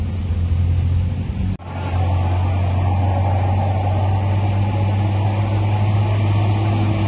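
Road traffic on a steep hill, led by a heavy truck's engine running under load: a steady low engine drone over tyre noise. The sound cuts out for an instant just under one and a half seconds in, then returns.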